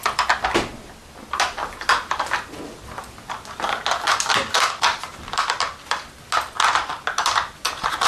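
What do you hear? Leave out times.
Nina Ottosson dog puzzle toy: hard plastic bone-shaped pieces clicking and clattering against the plastic tray as a rough collie noses and lifts them. The clicks come in rapid bursts with short pauses between.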